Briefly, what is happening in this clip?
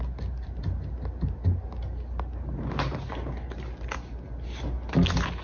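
MRE plastic packaging being handled, crinkling and tearing with scattered clicks.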